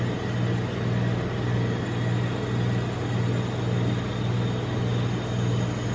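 Low, steady machine hum of the rolled-ice-cream machine's refrigeration running under its frozen pan, swelling and fading evenly a little more than once a second.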